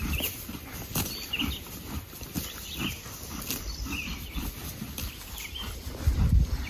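Horse grazing close by: soft, irregular tearing and chewing of grass. Faint bird chirps sound in the background, and a brief low rumble comes about six seconds in.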